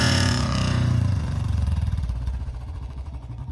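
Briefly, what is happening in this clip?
Royal Enfield Bullet 350's single-cylinder engine running.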